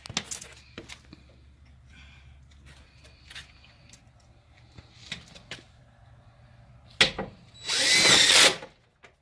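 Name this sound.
drill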